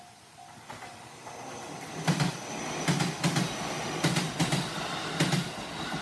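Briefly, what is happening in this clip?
Electric train of the JR Iida Line passing through a level crossing.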